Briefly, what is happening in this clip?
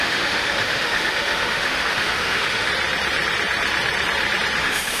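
Band sawmill cutting lengthwise through a large teak log: the saw runs with a steady, even noise as the blade works through the wood.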